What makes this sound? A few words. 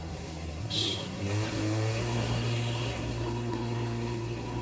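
vehicle engine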